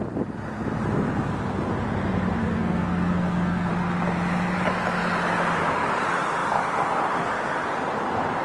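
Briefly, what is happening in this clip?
VIA Rail F40PH-2 diesel-electric locomotive, with its EMD 16-cylinder two-stroke engine, approaching with its train; engine and wheel-on-rail noise grow louder.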